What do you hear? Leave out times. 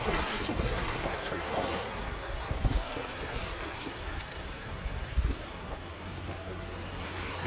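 Shallow creek water running over stones, with wind buffeting the microphone.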